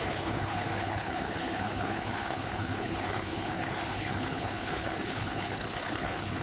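Small outboard motor running at a steady speed on the water, an even hum over a light hiss.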